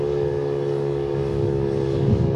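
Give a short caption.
Federal Signal STH-10 outdoor warning siren sounding its daily noon test, holding a steady pitch made of two close tones.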